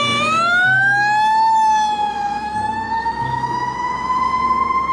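Fire engine siren wailing. Its pitch dips briefly, then climbs slowly and unevenly, over a low engine and traffic rumble.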